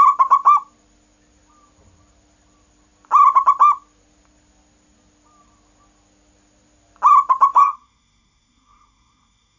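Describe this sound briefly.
Zebra dove (perkutut) cooing.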